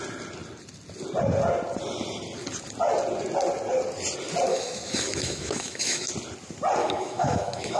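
Hunting dog barking in short bursts, several times, while it stays on a wounded wild boar in the dark. Two sharp clicks come about five and a half seconds in.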